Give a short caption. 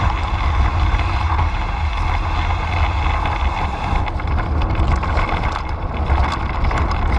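Kellys Splash mountain bike rolling fast downhill over dirt and gravel: tyres crunching and the bike rattling and clicking over bumps, under a steady low rumble of wind buffeting the microphone.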